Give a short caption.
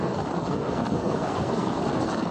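Steady running noise of a moving Indian Railways passenger coach, heard from an open coach window: wheels rolling on the rails and the coach rumbling at speed.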